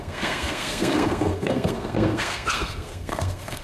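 Packaging being handled: cardboard and foam rustling and scraping as the inner box is slid out of its outer sleeve and opened. A handful of light knocks against the countertop are spread through it.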